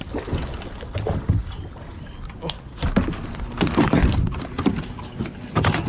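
Handling noise aboard a fishing kayak: irregular knocks, clicks and rustles of the rod and gear against the plastic hull, getting louder and busier from about three seconds in.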